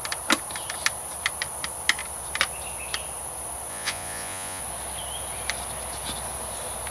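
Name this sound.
headlight assembly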